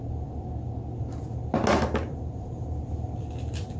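Handling of a plastic selfie stick: one sharp click a little under two seconds in, with a few faint ticks around it, over a steady low hum.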